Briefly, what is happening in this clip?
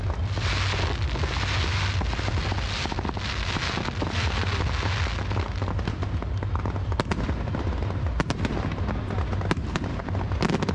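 Fireworks display: a continuous barrage of rapid pops and bangs.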